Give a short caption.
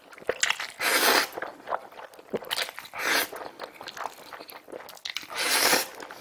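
Close-miked eating of Jjajjaroni black-bean-sauce instant noodles.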